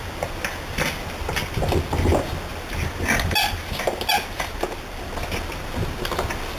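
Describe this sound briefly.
French bulldog puppies tussling over toys: soft scuffling and rattling.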